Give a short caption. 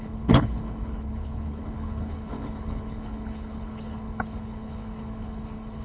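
Steady electrical hum made of several fixed tones, broken by a few sharp knocks.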